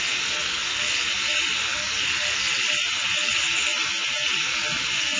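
Electric animal clippers running steadily, shaving the fur from around a dog's wounds.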